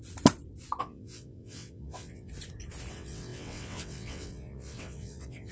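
Plastic containers handled over a glass bowl: scattered light clicks and taps, with one sharp tap about half a second in and two softer ones just after, over a steady low hum.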